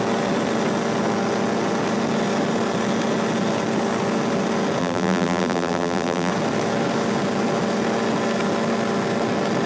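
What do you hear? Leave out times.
Drifter ultralight aircraft's two-stroke engine and propeller running steadily at a constant pitch in flight.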